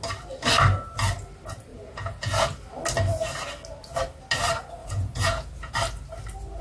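Wooden spoon and chopsticks scraping and knocking against a frying pan while tossing shredded seasoned squid in a sticky sauce, a stroke about every half second. The loudest knock comes about half a second in, and the strokes die away in the last second or so.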